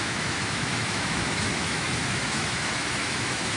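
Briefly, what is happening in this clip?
Very heavy rain pouring down steadily, a dense, even hiss.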